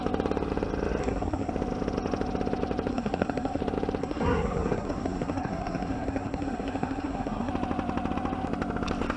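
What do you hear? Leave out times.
Paramotor engine running steadily at low throttle.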